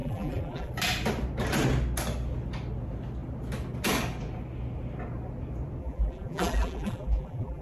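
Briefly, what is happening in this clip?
Clicks, taps and knocks of a whiteboard easel's tripod legs and fittings being handled and adjusted during assembly.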